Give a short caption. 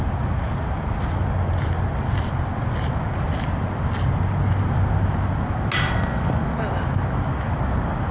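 A disc golf basket's metal chains and tray jingling and clanking as discs hit and drop in. There are two bursts of ringing metal.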